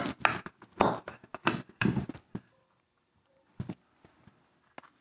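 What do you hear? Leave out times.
Giant rubber bands being stretched and wrapped around a two-part plaster mold: rubbing and scraping handling noise in two spells, with a few sharp clicks in between.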